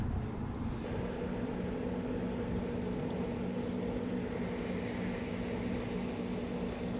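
A steady low mechanical hum with a few steady tones in it, under faint clicks and scrapes of a fillet knife working along a porgy.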